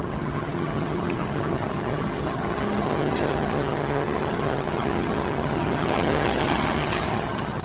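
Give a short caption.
MAN TGX tractor unit hauling a shipping container drives past on the expressway, its diesel engine and tyres giving a steady hum with a couple of held tones, over the noise of other traffic.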